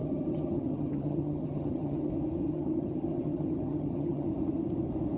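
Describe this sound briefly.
Steady cabin noise of a Boeing 737 in its climb, a constant deep rush of engine and airflow heard from inside the passenger cabin.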